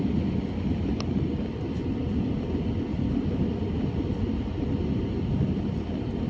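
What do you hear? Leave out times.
Steady cabin roar inside an Airbus A320 in flight: engine and airflow noise heard from a window seat over the wing, heavy in the low rumble.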